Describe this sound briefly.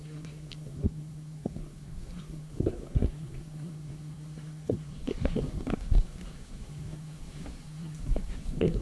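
Steady low electrical hum, with scattered knocks and rubbing as handwriting is wiped off a board with an eraser. The hum cuts out briefly before the midpoint.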